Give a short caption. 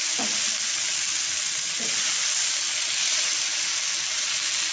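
Chicken with peppers and onions sizzling in a cast iron skillet over a grill fire: a steady hiss, with a few light knocks.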